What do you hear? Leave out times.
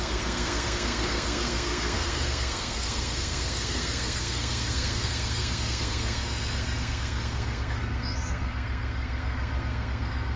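Wood-Mizer LT15 Wide portable band sawmill running, its engine at a steady pitch with the band blade sawing eastern white pine, a steady high hiss over the engine.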